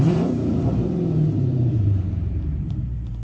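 A 2006 Chrysler 300 SRT8's 6.1-litre Hemi V8 is blipped once from idle: the revs climb quickly in the first half-second, then fall back to a steady idle over the next two to three seconds.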